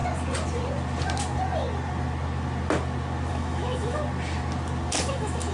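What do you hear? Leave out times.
Mahjong tiles clacking as discards are laid among the tiles in the centre of the table: three sharp clacks.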